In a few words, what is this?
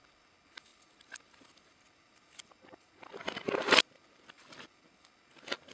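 pole on bones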